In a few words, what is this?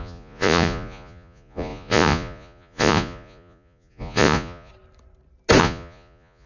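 gunshot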